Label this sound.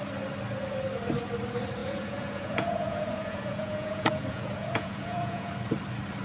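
computer mouse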